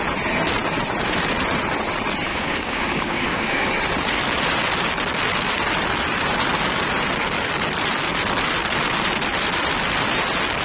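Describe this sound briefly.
Steady rushing noise of a moving passenger train: wheels running on the rails with wind blowing past the open coach door and onto the microphone.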